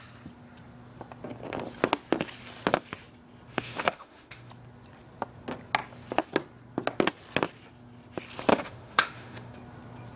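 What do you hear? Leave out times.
A run of hockey shots with an Easton EQ50 composite stick.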